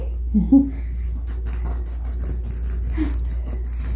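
Young puppies moving about on a fleece bed: soft rustling and faint scratchy ticks, with a brief low vocal sound about half a second in.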